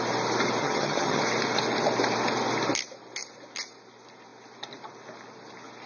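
Steady rush of running water in an aquaponics tank system that cuts off suddenly with a click about two and a half seconds in, followed by two more light clicks and then quiet.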